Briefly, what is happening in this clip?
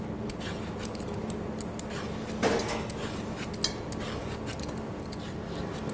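A hand vegetable peeler scraping the skin off a pear in many short, quick strokes.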